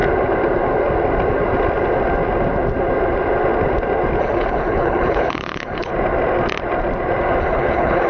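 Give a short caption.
Steady rush of wind and tyre noise from a road bike rolling along a paved path, heard through a handlebar-mounted camera. Scattered sharp clicks and knocks as the bike and mount jolt over bumps in the pavement.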